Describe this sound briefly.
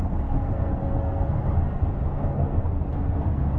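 Toei 10-300 series commuter train heard from on board while running: a steady low rumble of wheels on rail, with faint motor tones that come and go.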